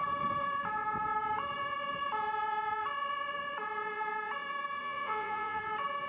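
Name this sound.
fire truck siren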